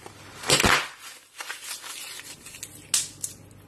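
A cluster of thin, translucent slime bubbles squashed between two hands: one loud crackling burst about half a second in, then smaller pops and crackles, with another sharp pop about three seconds in.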